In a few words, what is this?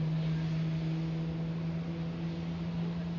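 engine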